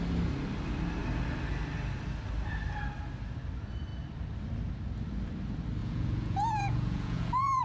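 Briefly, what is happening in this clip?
A monkey gives short, high-pitched calls that rise and fall, close to the microphone.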